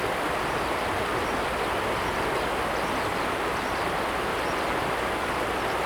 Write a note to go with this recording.
stream, On the embankment, Bird call, Zoom H2n MS+XY